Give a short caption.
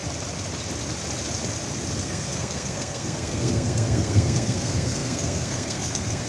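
Heavy rain pouring down in a thunderstorm, a steady dense hiss of downpour on the pool and patio. Low rumbles of thunder swell up a few times.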